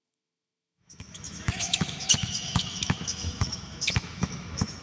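Basketball dribbled hard on a hardwood gym floor, about two to three bounces a second, starting about a second in, with sneakers squeaking on the floor between bounces.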